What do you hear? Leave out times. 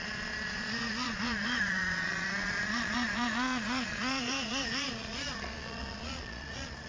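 Small nitro glow engine of an RC monster truck running while being broken in. It holds a steady buzz for stretches, and between them the throttle is blipped in quick pulses that make the pitch wobble up and down.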